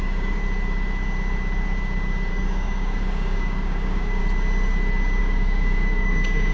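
Isuzu medium-duty truck's diesel engine idling, a steady low drone with a thin, even high tone over it.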